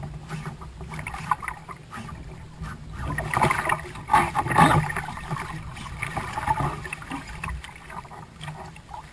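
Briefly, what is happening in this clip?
Water sloshing and splashing against a kayak.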